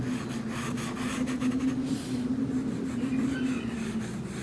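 Graphite pencil scratching on drawing paper in short, faint strokes, over a steady low hum.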